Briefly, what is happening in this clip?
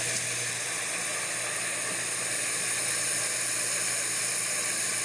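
Haeger 618Plus hardware insertion press and its parts feed system running: a steady hiss.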